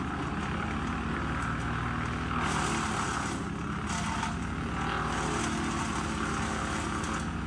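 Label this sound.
wood chipper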